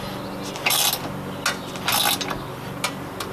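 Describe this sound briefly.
Ratchet wrench tightening a bolt on a steel awning bracket.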